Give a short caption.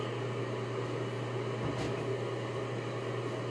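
Steady low mechanical hum.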